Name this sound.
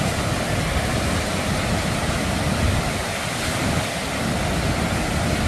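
floodwater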